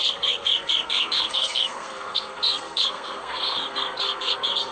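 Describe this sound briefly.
Green bee-eaters calling.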